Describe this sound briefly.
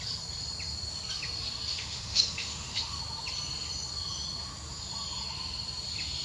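A steady, high-pitched chorus of insects runs throughout.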